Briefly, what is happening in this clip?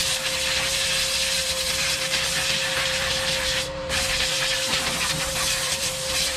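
Compressed air hissing from an air-hose blow gun in long blasts with a few short breaks, blowing dirt and oil off the top of a tractor transmission. A steady tone runs under the hiss.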